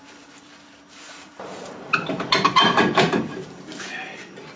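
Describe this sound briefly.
Rear brake drum of a 1999 Toyota Tacoma being worked loose by hand.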